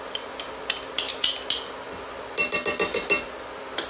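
Metal spoon scraping and clinking against a small glass ramekin and a steel saucepan as mustard is spooned in. Scattered light clicks come first. A quick run of about eight sharp, ringing clinks about two and a half seconds in is the loudest part, and a couple more clinks follow near the end.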